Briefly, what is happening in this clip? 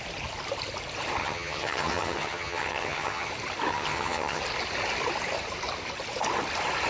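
Surf washing up the shore.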